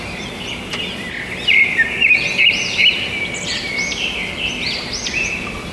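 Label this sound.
bird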